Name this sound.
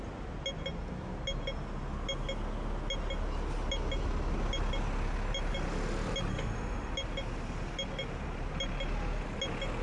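crossing signal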